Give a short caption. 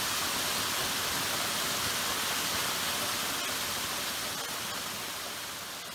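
A small cascading waterfall, water rushing steadily down rock ledges.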